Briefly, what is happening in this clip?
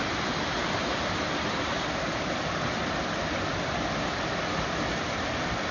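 Small waterfall pouring over rock ledges into a pool, a steady rush of water.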